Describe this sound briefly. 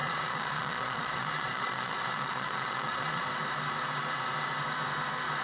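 Electric drill running steadily at speed, spinning a car alternator whose output is lighting a 12 V bulb brightly; a steady motor whine with a hum beneath it.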